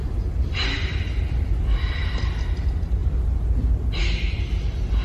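A person breathing out in several short, breathy exhalations, about four in a row, over a steady low hum of the hall.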